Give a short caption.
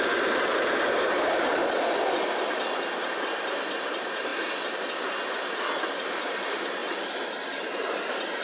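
Empty covered hopper cars of a freight train rolling past.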